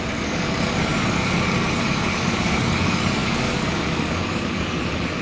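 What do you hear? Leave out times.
Hyundai Getz 1.4-litre four-cylinder petrol engine idling steadily under an open bonnet.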